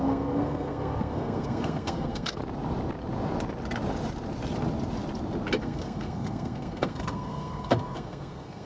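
Patrol car driving on a wet highway: steady road and tyre noise with the engine note rising at first, a few sharp clicks, and a brief steady beep about seven seconds in. The noise falls away near the end as the car slows.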